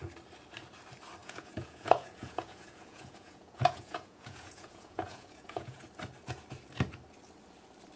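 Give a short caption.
Fingers stirring and squishing glitter glue slime in a clear bowl, with irregular taps and scrapes against the bowl's sides.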